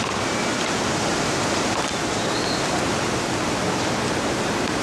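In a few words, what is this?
hiss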